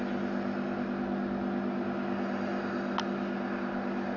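A single sharp gunshot about three seconds in, over the steady low drone of a vehicle engine running.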